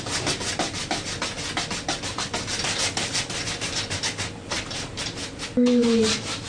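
A large flat paintbrush scrubbing over a stretched canvas in quick back-and-forth strokes, several a second, a dry scratchy rubbing. About five and a half seconds in there is a brief low hum that falls slightly in pitch.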